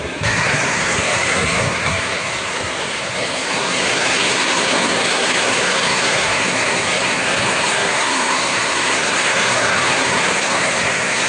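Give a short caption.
Small sea waves washing against a rock breakwater and shore.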